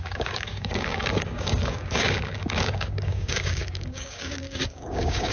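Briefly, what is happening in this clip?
Irregular crinkling and crackling, like a bag or wrapper being handled close to the microphone.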